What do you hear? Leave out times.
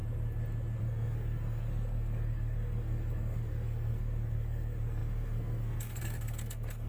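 Fishing boat's engine running steadily, a deep unbroken drone.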